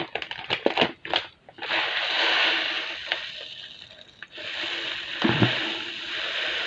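Plastic bags of glass seed beads crinkling and clicking as they are handled, then a steady faint hiss of tiny beads pouring and rattling into a clear plastic container.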